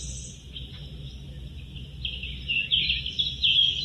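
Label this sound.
bird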